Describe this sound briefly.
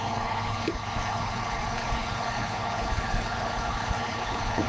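Master 1500-watt heat gun running steadily, its fan blowing with a motor hum, heating a vinyl decal on the car's paint.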